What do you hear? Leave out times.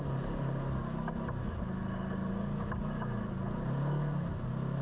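Kawasaki Teryx KRX 1000 side-by-side's parallel-twin engine running under way, its pitch wavering up and down with engine speed.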